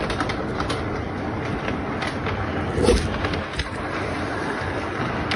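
Model train running on a curved layout track: the locomotive's small electric motor hum and the wheels clicking lightly over the track joints. A brief louder thump about two and a half seconds in.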